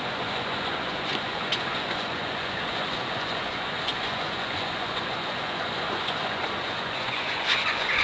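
Steady rushing outdoor background noise with a few faint clicks; short, higher-pitched sounds come in near the end.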